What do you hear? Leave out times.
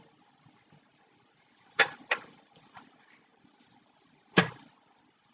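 Sharp knocks of a hard plastic stand base being handled and set down on a tabletop. There are four.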